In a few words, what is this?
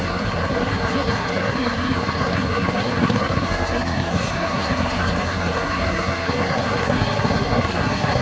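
truck engine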